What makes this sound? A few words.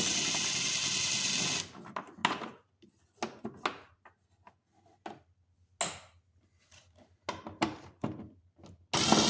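power driver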